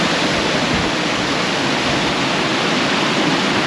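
Rain-fed waterfall rushing and splashing onto rocks, a steady, loud roar of falling water.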